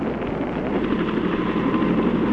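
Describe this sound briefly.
Wildfire burning through conifer trees, a steady rushing noise.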